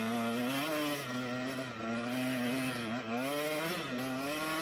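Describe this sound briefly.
2010 KTM 125 EXC's single-cylinder two-stroke engine running under way, its pitch rising and falling with the throttle.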